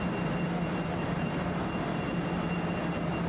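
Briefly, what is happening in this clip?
V/Line N Class diesel-electric locomotive running steadily at a standstill.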